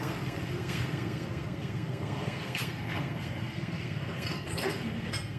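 A few sharp metal clinks of a tube wrench working the bolts of a truck's axle housing, over a steady low hum.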